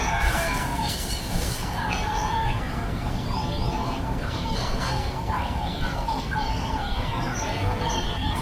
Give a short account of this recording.
Amanecer desde mi hogar en Taganga, gallos, loras y muchas otras aves